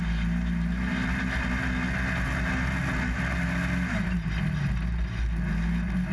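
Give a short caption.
Polaris RZR 1000XP side-by-side's parallel-twin engine running hard while racing, its pitch rising and falling over and over with throttle.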